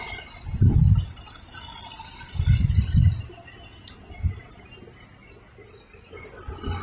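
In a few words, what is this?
road traffic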